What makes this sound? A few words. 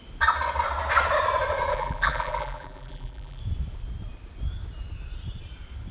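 wild turkey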